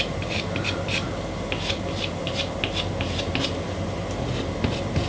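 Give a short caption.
Soft pastel stick scratching quick short strokes on a pastel mat surface.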